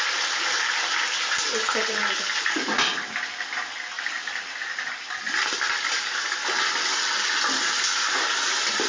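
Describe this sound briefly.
Raw chicken pieces frying in hot oil in a nonstick frying pan on high flame: a loud sizzle with spatula scrapes and knocks against the pan.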